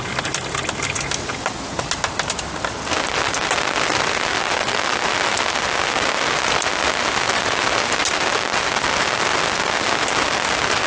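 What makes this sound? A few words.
campfire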